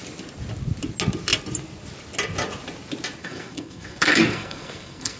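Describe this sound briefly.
Cordless drill spinning in about a dozen short bursts, backing the sheet-metal screws out of an outdoor AC condenser unit's top and panels.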